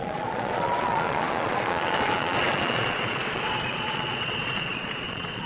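Church congregation applauding after a point in a sermon, swelling about one and a half seconds in and then easing off, with a faint steady high tone running through it.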